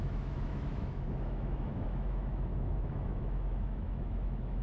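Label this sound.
semi truck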